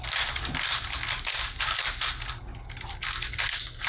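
Two 3x3 speedcubes being turned fast at the same time: a dense, irregular clatter of plastic clicks as the layers snap round.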